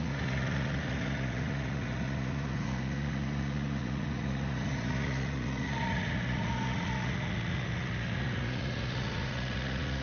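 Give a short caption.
John Deere 870 compact tractor's three-cylinder diesel running steadily while it powers a snowblower through a snow bank, its note shifting slightly in pitch a few times.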